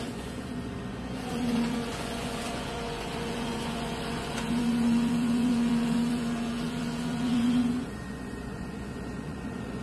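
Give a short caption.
Hydraulic excavator's diesel engine running under load while a hydraulic concrete pulverizer on its arm crushes reinforced concrete.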